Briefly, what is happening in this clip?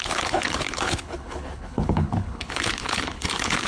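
A plastic wrapping bag crinkling and tearing as a packaged part is unwrapped by hand from a cardboard box.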